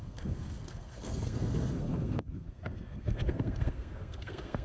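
Wind rumbling on the microphone over water, with short splashes and clicks in the second half as a hooked peacock bass thrashes at the surface beside the boat.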